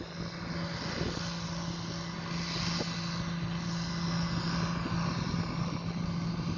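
Fordson Major tractor engine working hard under full load on a tractor-pulling sled, holding one steady note that grows louder over the first second.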